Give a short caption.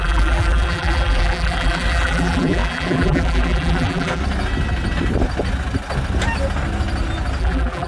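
Diesel engines of a small sand-laden Hoa Mai dump truck and a mini excavator running under load as the bogged-down truck is worked through loose sand.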